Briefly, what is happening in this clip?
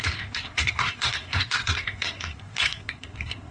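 Computer keyboard being typed on: a string of quick, irregularly spaced keystroke clicks with short pauses between bursts.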